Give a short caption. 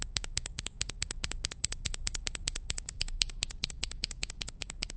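Mechanical keyboard switches, each fitted with a keycap, pressed and released rapidly and over and over, giving a fast, steady run of sharp key clacks.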